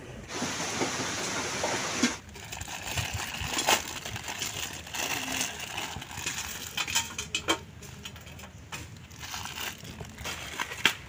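Plastic Maggi instant noodle wrappers being torn open and crinkled: faint rustling and crackling with a few sharper snaps, after a short steady hiss near the start.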